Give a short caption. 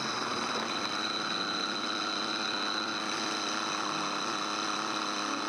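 Motorcycle engine heard from the bike itself.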